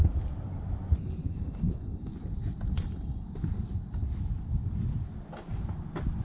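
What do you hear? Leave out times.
Wind buffeting the camera microphone in uneven gusts, with footsteps on the concrete.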